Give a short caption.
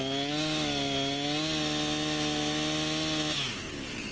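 Stihl Farm Boss two-stroke chainsaw cutting through a dead, rotted apple tree trunk at high revs, its engine pitch repeatedly dipping and recovering as the chain bogs in the wood.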